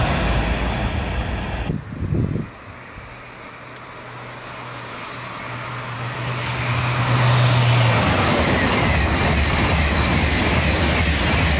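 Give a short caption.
High-speed TGV trains passing at speed. First comes the rushing noise of one pulling away.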